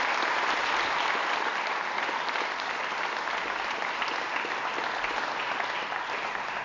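Audience applauding: many hands clapping in a dense, steady patter that slowly grows quieter toward the end.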